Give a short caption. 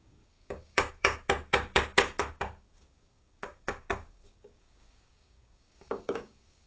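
Small one-piece oak mallet tapping a wooden-handled chisel, chopping dovetail sockets in a board.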